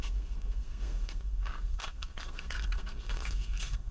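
Hands handling a clear plastic packaging tray that holds a fountain pen and ink cartridges: scattered light clicks and crinkles of the plastic, coming more often in the second half.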